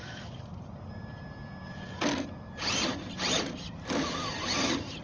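Electric drive of a Traxxas TRX-4 RC rock crawler whirring in about five short throttle bursts, starting about two seconds in, as the truck pushes its nose into a boulder to climb it.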